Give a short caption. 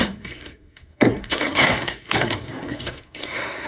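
Protective film being peeled off a freshly painted clear plastic RC monster truck body: crackling, ripping plastic in uneven spurts, with the stiff shell crinkling in the hands.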